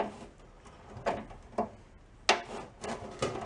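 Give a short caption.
Clicks, knocks and scraping as a plastic rocker switch is squeezed by its tabs and pushed out through the stainless-steel sheet-metal housing of an ultrasonic cleaner.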